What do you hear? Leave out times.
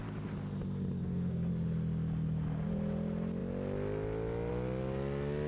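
KTM 1290 Super Duke R's 1301 cc V-twin engine at full racing pace: the revs fall into a corner.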